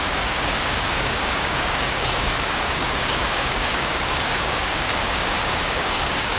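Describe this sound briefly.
Steady rain falling on grass close to the microphone, with single louder drops ticking now and then.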